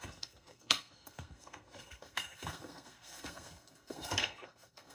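Packaging being handled while a watch box is opened: a sharp click about a second in, scattered lighter taps, and a short rustling scrape near the end.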